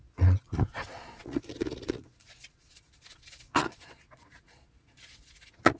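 Small parts of a soldering station being handled and fitted during reassembly: scattered sharp clicks and knocks, with a rough scraping for about a second soon after the start.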